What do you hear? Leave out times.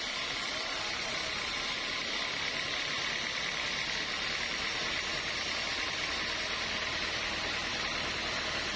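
Band sawmill blade cutting lengthwise through a teak beam: a steady rush of the cut with a constant high whine from the running band saw.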